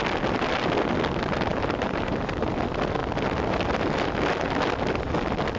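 Wind rushing and buffeting over the bare microphone of a helmet-mounted camera on a moving motorcycle, a loud, steady rush with uneven gusts and vehicle noise underneath.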